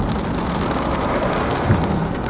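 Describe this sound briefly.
Rain hitting a vehicle.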